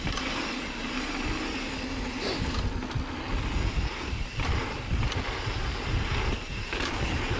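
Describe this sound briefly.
Mountain bike descending a dirt trail at speed: wind buffeting the GoPro's microphone over the rumble of the tyres, with scattered clacks and rattles from the bike over bumps.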